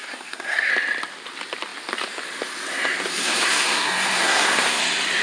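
Rain falling on wet ground and puddles, with scattered close drop ticks. A rushing noise swells for about two seconds past the middle and then fades.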